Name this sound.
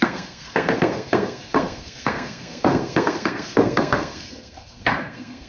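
hammer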